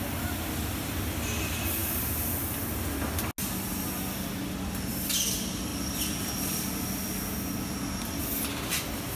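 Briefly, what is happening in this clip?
Steady running noise of a powered-up Amada LC 2415 Alpha IV NT CNC laser cutting machine and the workshop around it.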